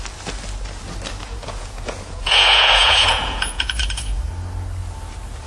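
A gunshot burst about two seconds in, lasting under a second.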